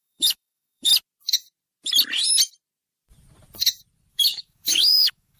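Buff-banded rail calling: a string of short, sharp, scratchy calls about every half second, with two longer calls, one about one and a half seconds in and one about four and a half seconds in. A faint low rumble sits under the second half.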